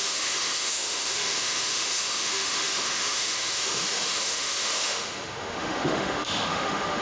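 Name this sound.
hiss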